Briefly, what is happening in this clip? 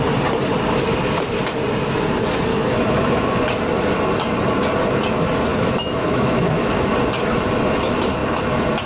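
Metal spatula clanking and scraping against a steel wok as pad thai noodles are stir-fried, many sharp irregular clacks over steady sizzling.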